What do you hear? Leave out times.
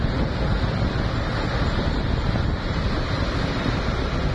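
Steady rushing wind noise buffeting the microphone, heaviest in the low rumble.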